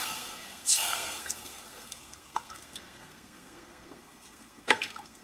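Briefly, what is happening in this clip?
Silicone spatula stirring cornstarch slurry into a thin sauce in a stainless steel saucepan.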